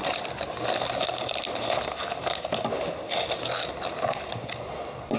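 Paper leaflets and packaging rustling and crinkling as they are handled, with irregular crackles throughout. A single sharp tap near the end.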